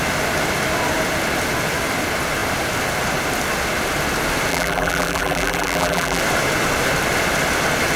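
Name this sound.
train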